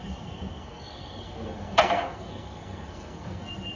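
A single sharp knock from a kitchen cabinet, with a brief ring after it, about two seconds in, over a steady low rumble.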